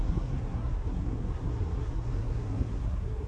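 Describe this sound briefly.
Wind buffeting the camera's microphone during a tandem paraglider flight: a loud, steady rumble.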